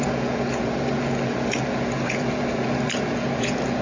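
A person chewing chicken nuggets, with a few sharp wet mouth smacks spread through the chewing, over a steady low hum.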